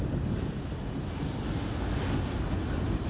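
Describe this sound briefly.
A freight train of enclosed autorack cars rolling past at steady speed: a continuous rumble and rattle of steel wheels on rail, with faint clicks at the rail joints.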